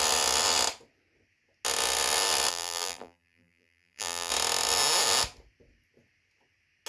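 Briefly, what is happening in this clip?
M2 tap being turned by hand in a ratchet tap wrench, cutting a thread into an LGB G-scale turnout, squeaking and crunching as it cuts.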